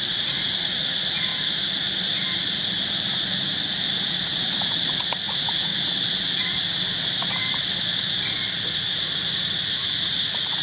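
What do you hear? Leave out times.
Steady high-pitched drone of an insect chorus, with faint short chirps scattered through it.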